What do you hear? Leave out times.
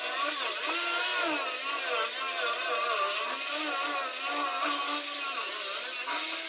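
Handheld angle grinder running continuously as it strips rust from a steel bus floor, its motor pitch wavering up and down as it is worked over the metal.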